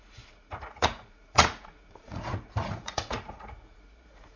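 Paper being scored on a plastic paper trimmer: a series of sharp clicks and knocks from the tool, the loudest about one and a half seconds in, with a short scraping slide in the middle.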